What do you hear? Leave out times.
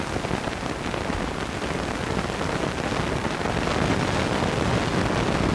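Steady hiss of an old recording's soundtrack.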